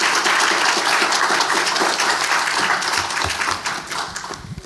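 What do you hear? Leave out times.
Audience applauding.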